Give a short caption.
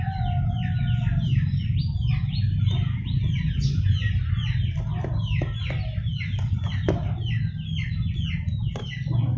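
Chickens clucking, with a dense, continuous chatter of short, high, falling chirps.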